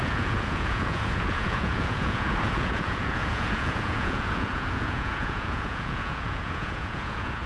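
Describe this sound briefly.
BMW motorcycle riding at freeway speed: a steady rush of wind and road noise with the engine underneath.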